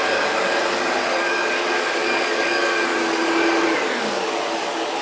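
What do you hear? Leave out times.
Vacuum cleaner running steadily, a rush of air with a whine on top.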